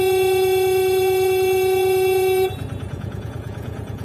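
Milk van's horn held in one long steady blast, sounded to scare off a wild elephant; it cuts off abruptly about two-thirds of the way in. After it, a vehicle engine idling with a low, even throb.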